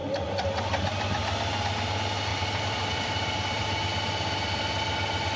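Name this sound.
metal lathe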